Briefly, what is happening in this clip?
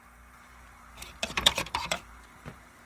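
A pH pen being handled in a plastic cup of nutrient solution.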